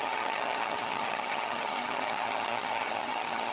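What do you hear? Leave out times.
Electric mini food chopper running steadily, its blade grinding boiled chicken fine.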